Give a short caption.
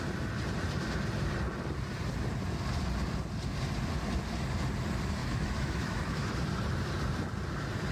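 Steady road and wind noise inside a car cabin at highway speed, with a heavy low rumble.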